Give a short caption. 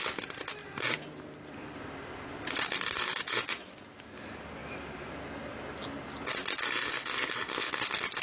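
Wire-feed welder arc crackling on the steel drag link rod in separate bursts as welds are laid: short ones early on.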